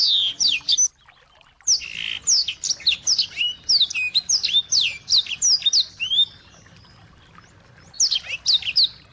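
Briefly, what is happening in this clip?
Small songbird singing quick runs of high, sharp, falling notes, in phrases broken by short pauses. This is a masteran recording, played to set off white-rumped shamas.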